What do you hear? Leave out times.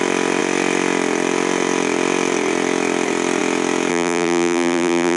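Radio-controlled model Spitfire's engine running on the ground: idling.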